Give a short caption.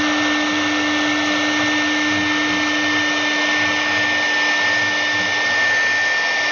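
CNC router spindle running and carving relief into a wooden board, with a steady high-pitched whine over a constant cutting hiss.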